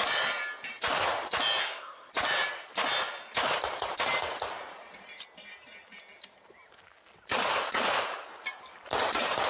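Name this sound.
gunshot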